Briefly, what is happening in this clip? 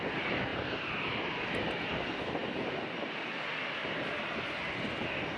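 Jet engines of an Airbus A330-300 running at high power, a steady loud noise with no break, as the airliner moves onto the runway and rolls for takeoff.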